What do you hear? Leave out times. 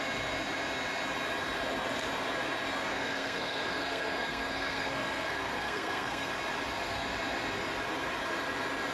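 Handheld heat gun blowing steadily, a constant rush of air with a faint whine, drying wet sealer on decoupage weave.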